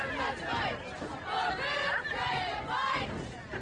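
A cheerleading squad of girls shouting a cheer in unison, in short rhythmic phrases.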